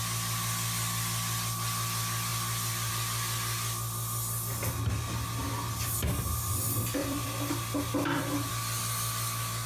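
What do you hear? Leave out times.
Steady electric motor hum with a thin high whine over it, broken a few times by sharp clicks and knocks.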